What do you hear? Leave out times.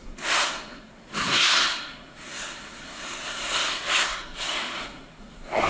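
Soft scuffs and swishes from someone walking across a hardwood floor: about six short ones, unevenly spaced.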